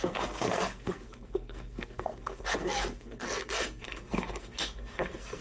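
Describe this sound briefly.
A zipper on a hard-shell earphone carrying case being unzipped around the case in a series of short rasping pulls.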